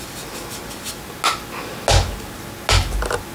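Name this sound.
makeup items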